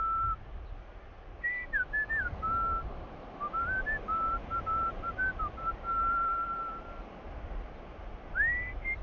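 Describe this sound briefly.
A person whistling a tune in short phrases of gliding, pure notes.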